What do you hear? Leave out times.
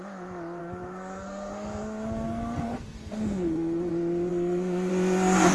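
Car engine running hard at high revs as the car approaches, growing louder.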